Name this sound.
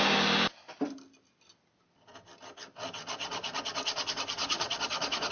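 hacksaw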